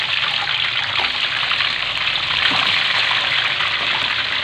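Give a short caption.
Raw chicken pieces sizzling and crackling steadily in hot cooking oil in a wok as more pieces are dropped in, being half-fried.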